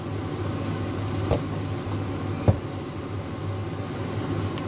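Steady low hum of a kitchen with two short clicks, a faint one about one and a half seconds in and a sharper, louder one a second later.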